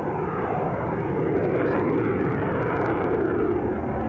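Jet noise from an F-16AM Fighting Falcon's single Pratt & Whitney F100 turbofan as the fighter flies a display manoeuvre, loud and steady.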